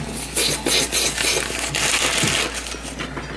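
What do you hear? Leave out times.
Paper burger wrapper crinkling and rustling in the hands, with close-up chewing of a bite of burger, over a low steady hum.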